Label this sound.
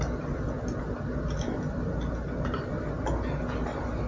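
hand tools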